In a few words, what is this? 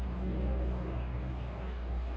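airplane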